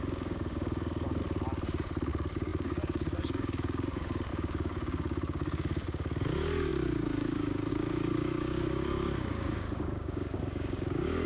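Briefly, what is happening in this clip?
Dirt bike engine at race pace, its pitch rising and falling again and again as the throttle is opened and closed.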